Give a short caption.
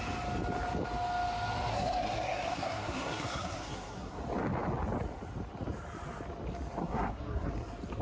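Wind buffeting the microphone on a moving bicycle, over a low rumble of vehicles and machinery.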